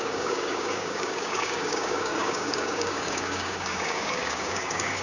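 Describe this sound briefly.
Steady trickling and bubbling of water circulating through a betta breeding rack's rows of small tanks and PVC plumbing, with a low hum underneath.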